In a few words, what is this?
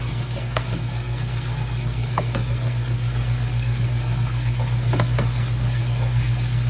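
hum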